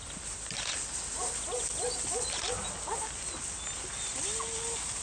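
A young herding dog whining and yipping: a quick run of short, high yelps at about two or three a second, then one longer drawn-out whine near the end.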